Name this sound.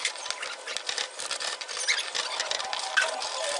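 sandpaper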